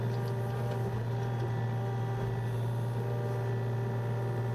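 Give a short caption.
Yanmar VIO35 mini excavator's diesel engine running steadily with a constant low hum, the machine working its boom and bucket as it digs.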